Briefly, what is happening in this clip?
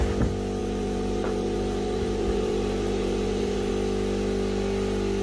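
Air compressor running steadily as it pumps up its tank.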